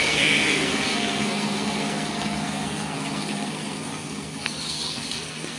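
A steady motor hum over outdoor background noise, with a faint higher whine in the first half.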